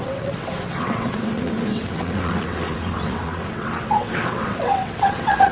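38-day-old Staffordshire Bull Terrier puppies whimpering: scattered short high squeaks, then a quick run of about eight pulsed whines near the end.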